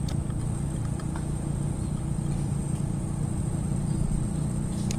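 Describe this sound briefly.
Steady low hum under a thin, steady high whine.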